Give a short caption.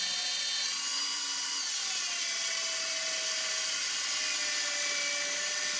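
Electric drill running steadily, spinning a wooden knife handle held in its chuck, with wavering squeals that rise and fall as a hand-held pad and a wire are pressed against the turning wood.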